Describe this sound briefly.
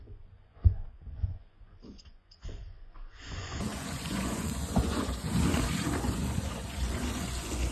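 Fingers pressing cardboard jigsaw pieces into place with a few light clicks.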